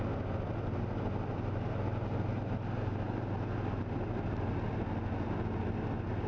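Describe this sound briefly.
Engine-driven rice thresher running steadily and loudly, a constant low hum with a noisy rush over it as straw and grain pass through the machine.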